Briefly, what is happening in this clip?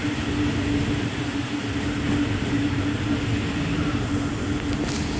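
Moving train heard from a coach coupled behind a diesel locomotive with twin Cummins LTA50L V16 engines. The engines' steady drone with a constant hum runs over the rumble of the coach's wheels on the rails.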